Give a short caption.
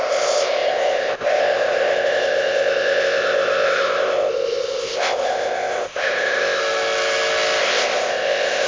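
Chime steam whistle of narrow-gauge 2-8-2 locomotive No. 488 blowing for a grade crossing.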